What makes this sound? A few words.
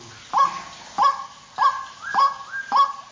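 waterhen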